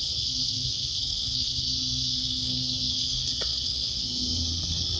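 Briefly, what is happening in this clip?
Steady high-pitched drone of insects.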